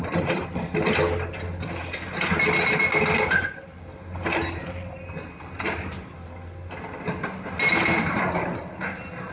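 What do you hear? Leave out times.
Komatsu hydraulic excavators working among stone.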